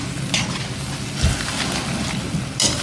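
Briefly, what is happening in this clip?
Chayote squash tops bubbling and hissing in boiling water in a stainless steel pan while being turned with metal tongs, with occasional sharp clinks of the tongs against the pan.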